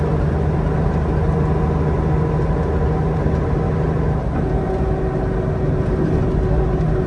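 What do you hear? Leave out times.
Leyland Olympian double-decker bus with an ECW coach body running under way at speed, heard from on board: a steady engine note over road and body noise.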